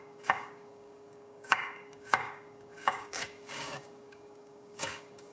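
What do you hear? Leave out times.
A knife chopping raw pork on a wooden cutting board, in uneven sharp knocks.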